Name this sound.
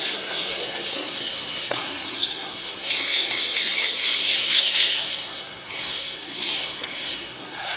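birds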